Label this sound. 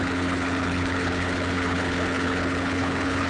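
motorcycle engine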